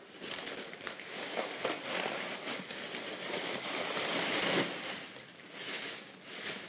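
Thin plastic shopping bag crinkling and rustling as a cat pushes its head into it to get at lettuce. It comes in irregular bursts from about half a second in, loudest about four and a half seconds in.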